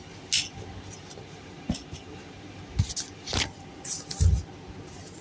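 Handling noise from plush toys being picked up and set down: scattered brief clicks and rustles with a few soft thumps, the sharpest click a little under three and a half seconds in.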